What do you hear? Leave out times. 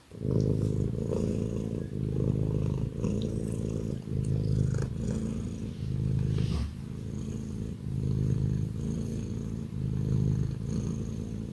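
Calico cat purring steadily while being petted.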